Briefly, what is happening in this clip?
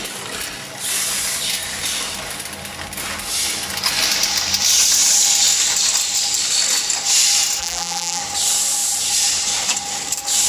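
Steel drawer slide rails clattering and scraping against each other as they are fed by hand through a drawer slide assembly machine, with a steady machine hum underneath and a hiss that swells and fades several times.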